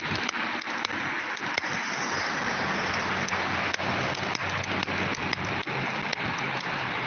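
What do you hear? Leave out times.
Road traffic: cars driving past, a steady hiss of tyres and engines with a low hum underneath, and scattered light clicks throughout.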